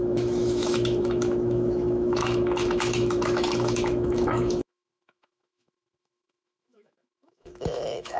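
Kitchen scissors snipping open a plastic seasoning sachet and the sachet crinkling as it is squeezed out: a scatter of small sharp clicks over a steady low hum. The sound cuts off to dead silence about five seconds in.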